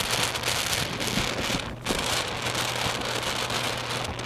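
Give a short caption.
Aerosol contact cleaner (Servisol) hissing and spitting out of its red extension straw in three long bursts with short breaks between them. It is being sprayed onto the contacts of a multimeter's rotary selector switch to clean off oxidation.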